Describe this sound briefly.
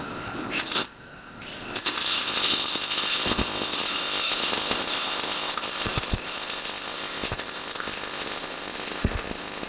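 Wire-feed (MIG) welder arc on steel: two short strikes.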